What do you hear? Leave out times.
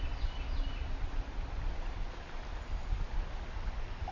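Flowing river water rushing steadily, with heavy low rumble.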